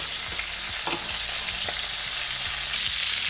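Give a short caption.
Chicken thighs sizzling steadily in hot oil in a thick-bottomed stainless steel frying pan on high heat as they are turned over with metal tongs, with a few light knocks of the tongs against the meat and pan.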